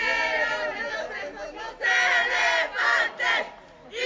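A crowd of young people chanting and shouting together. One continuous phrase is followed by three short, loud bursts in the second half, and the voices fall away just before the end.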